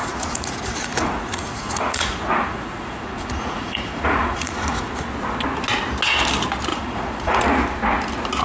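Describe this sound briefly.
Scattered light clicks, taps and clatters of small hard objects being handled.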